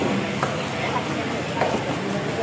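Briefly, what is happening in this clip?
Fish scaler scraping the scales off a large fish in many quick, irregular strokes, over a background of people talking.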